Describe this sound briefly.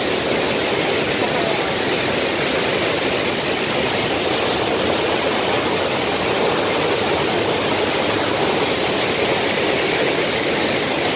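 Waterfalls plunging into a pool, a steady, even rush of falling water.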